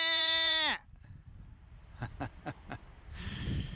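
A goat bleating: one loud call about a second long, held at a steady pitch and dropping away at the end. A few faint clicks and a soft rustle follow.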